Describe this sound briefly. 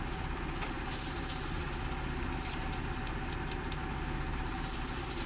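Fishing boat's engine running steadily.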